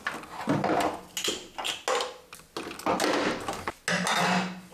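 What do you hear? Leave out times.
Plastic and metal car parts being handled and knocked together: a series of irregular clicks, knocks and clatters with short rings.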